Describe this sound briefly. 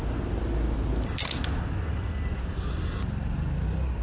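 Steady street noise with a low rumble of traffic.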